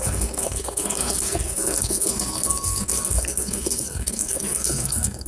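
Hot oil sizzling around two rounds of dough frying in a skillet: a steady high hiss with many fine crackles.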